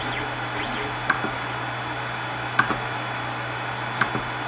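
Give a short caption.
Ender 3 Pro 3D printer under test: short clicks as its control knob is turned.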